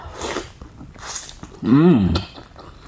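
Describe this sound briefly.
Close-miked eating sounds: biting and chewing bakso meatballs, with scattered clicks of metal chopsticks and spoon against the bowl.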